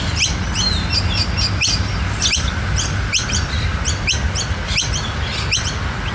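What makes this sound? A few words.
noisy miner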